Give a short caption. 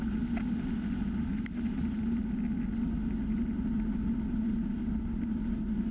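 Steady wind rush and tyre rumble from a time-trial bicycle rolling fast on asphalt, picked up by a bike-mounted GoPro 3, with a strong low drone.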